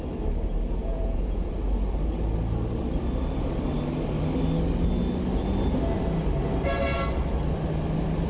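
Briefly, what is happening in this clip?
Hong Kong double-decker tram running, with a steady low rumble from the car and its wheels on the rails.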